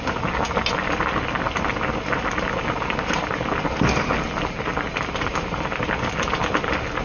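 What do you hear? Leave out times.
Clam kalguksu broth boiling in a pot: a steady bubbling crackle.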